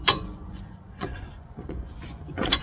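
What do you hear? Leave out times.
Click-type torque wrench and socket tightening wheel spacer nuts to 90 ft-lb: sharp metallic clicks and clinks spaced through, including the wrench's release click as a nut reaches torque.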